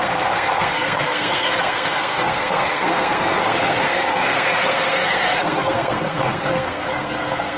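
Handheld electric mixer running steadily, its beaters whipping egg whites with sugar into meringue in a glass bowl, with occasional short clicks.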